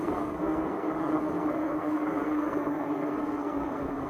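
ENGWE X26 fat-tyre e-bike riding over a rough dirt path: continuous tyre rumble with a steady hum from the drive that sinks slightly in pitch.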